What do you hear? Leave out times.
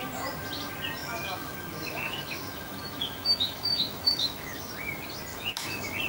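Songbirds chirping and trilling, many short calls overlapping.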